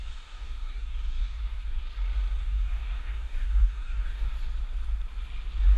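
Wind buffeting the microphone of a skier's camera while skiing downhill: uneven low rumble, with the steady hiss of skis sliding over the snow, a little louder near the end.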